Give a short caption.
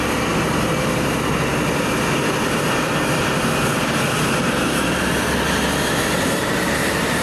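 Class 43 HST diesel power car working under power as the train moves off, with the coaches running past on the rails.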